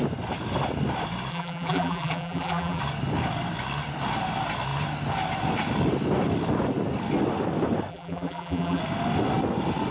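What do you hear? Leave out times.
Kubota farm tractors' diesel engines working hard under load as a front dozer blade shoves through brush and small trees.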